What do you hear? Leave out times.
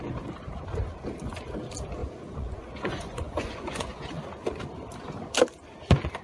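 Wind buffeting a chest-mounted camera's microphone.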